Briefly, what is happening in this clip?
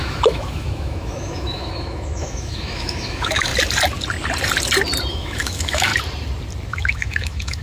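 Lake water splashing and trickling around a large carp held upright in the shallows as it is released.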